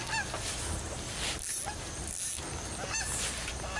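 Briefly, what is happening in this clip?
Geese honking repeatedly in short, irregular calls, over a steady low rumble.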